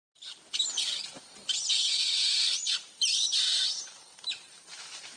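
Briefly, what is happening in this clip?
Young long-tailed macaque screaming.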